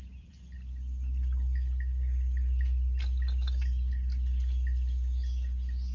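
Outdoor ambience at a weedy pond: a steady low rumble, with a run of faint, quick chirps partway through and a few sharp clicks.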